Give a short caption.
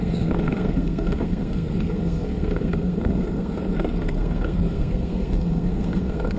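Luge cart rolling down a concrete track: a steady low rumble of the wheels on the track, heard through a body-mounted camera's microphone with some wind noise.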